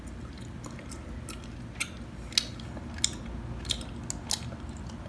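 Gum chewing close to the microphone: sharp, wet clicks and snaps coming irregularly, roughly every half second to a second.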